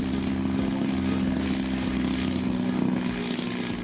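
Radio-controlled model warbird's engine running at a steady speed on the ground, one even, unchanging engine note.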